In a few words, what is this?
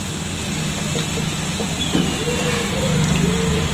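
simmering gravy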